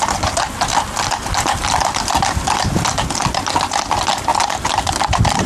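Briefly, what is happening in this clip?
Horses' hooves clip-clopping, many strikes overlapping in a fast irregular clatter from a group of horses on the move.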